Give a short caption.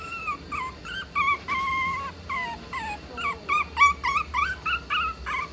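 A puppy whimpering.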